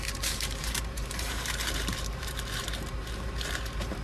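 A handful of paper receipts crinkling and rustling in a hand, in a run of quick crackles, over the low steady hum of the car.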